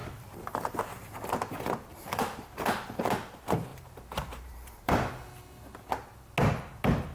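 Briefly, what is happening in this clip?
Gloved hands knocking and pressing the plastic trim and its rubber seal back into place on the car body.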